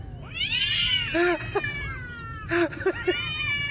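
Two cats yowling at each other in a standoff: long, wavering yowls that rise and fall, about a second in and again near the end, with short, sharper calls between them.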